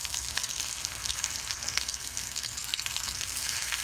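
Spice-marinated salmon fillets shallow-frying in hot oil in a cast-iron skillet: a steady sizzling hiss with many small crackling pops.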